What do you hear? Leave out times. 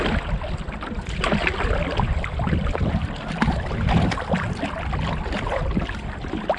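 Water splashing and lapping around a canoe as it is paddled with a wooden single-blade paddle, with wind rumbling on the microphone.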